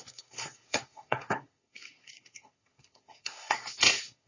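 Hands opening a hockey card box and its packaging: a string of short clicks and crackles of cardboard and wrapper, then a louder rustle about three and a half seconds in.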